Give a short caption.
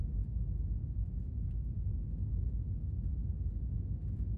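Steady low rumble of jet airliner cabin noise in flight, the engines and airflow heard from a window seat, with a faint steady hum.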